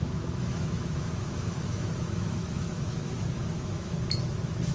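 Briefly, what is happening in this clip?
Steady low rumble of outdoor background noise.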